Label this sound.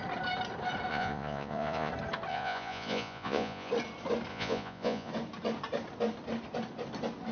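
steam locomotive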